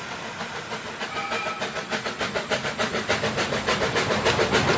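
Steam locomotive chuffing at about five or six beats a second, growing steadily louder as the train approaches, with a short faint whistle note about a second in. The chuffs are the steam sound given to a model steam tram locomotive hauling a trial train.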